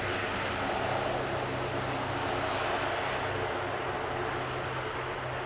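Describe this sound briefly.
Lockheed C-130J Hercules' four Rolls-Royce AE 2100 turboprops with six-bladed propellers running while taxiing: a steady propeller drone over a deep hum.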